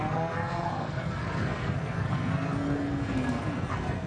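Cattle lowing: two long calls, each about a second, one at the start and one near the end, over a steady low rumble and crowd noise.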